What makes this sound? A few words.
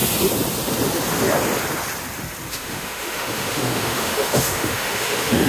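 ocean waves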